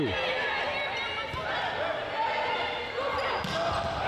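Indoor volleyball rally: faint ball contacts and court sounds over a low crowd murmur, with one sharp hit of the ball late on as the winning attack is struck.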